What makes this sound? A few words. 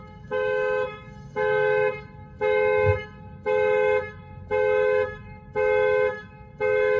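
car alarm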